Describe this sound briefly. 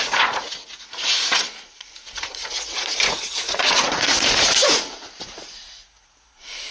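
Packaging from flat-pack parts being torn and crumpled by hand, in a run of short, irregular bursts.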